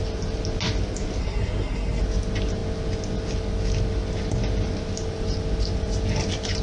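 Raw chicken leg quarter being skinned by hand with a small knife: faint wet squelches and light ticks as the skin is pulled and cut away, with one sharp click about half a second in. A faint steady hum lies underneath.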